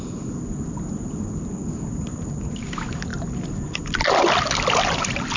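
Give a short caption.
Water splashing and sloshing beside a kayak.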